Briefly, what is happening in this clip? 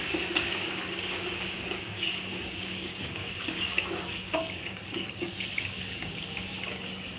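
Water poured from a plastic bottle into a pot of masala, glugging and splashing, with scattered small clicks over a steady background hiss.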